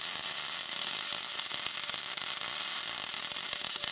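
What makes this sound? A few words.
MIG welder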